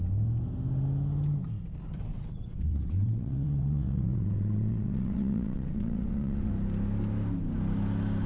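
Pickup truck engine heard from inside the cab as the truck accelerates, its pitch climbing and then dropping back as it shifts up, about two seconds in and again later.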